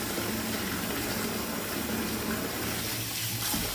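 Bath tap running steadily, its stream splashing into a partly filled bathtub.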